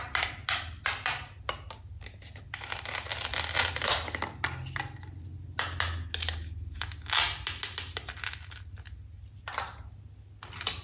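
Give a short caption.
Plastic toy kitchen pieces handled, tapped and scraped: irregular sharp clicks with a few scratchy, rasping stretches.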